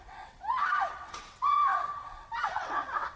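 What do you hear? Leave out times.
A person's short, high-pitched gasps and gliding cries, several in a row with brief pauses between them.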